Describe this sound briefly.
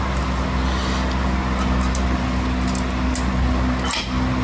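Metal clicks and knocks of a turbocharger's center core being worked loose from its exhaust housing by hand.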